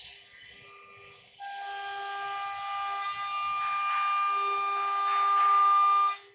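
CNC router spindle cutting into a wood panel: a loud, steady high whine made of several fixed tones over a hiss of cutting noise. It starts about one and a half seconds in and drops off suddenly near the end, leaving a quieter steady spindle tone.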